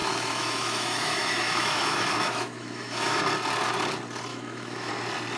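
Craftsman 12-inch wood lathe running with a steady motor hum while a hand-held turning tool scrapes across the end of the spinning wooden pipe blank, trimming it square. The cutting noise breaks off briefly about two and a half seconds in, then resumes.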